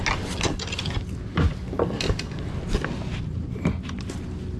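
Irregular knocks, taps and clatter of a just-caught small snapper and fishing gear being handled aboard a kayak, with the sharpest knock about one and a half seconds in.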